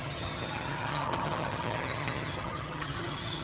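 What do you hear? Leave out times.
Gym room ambience: a steady low hum under indistinct background voices.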